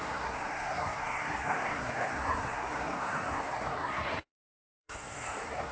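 Floodwater from a flash flood rushing over a river weir, a steady roar of water. The sound cuts out completely for about half a second a little under four and a half seconds in.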